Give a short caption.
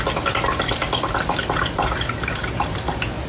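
Black UV ink glugging and dripping out of an upturned bottle into a UV printer's ink tank.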